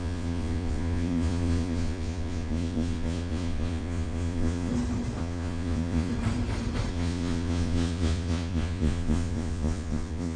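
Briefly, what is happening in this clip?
Loaded coal hopper cars of a freight train rolling past: a steady rumble of wheels on rail with clickety-clack and a constant low hum.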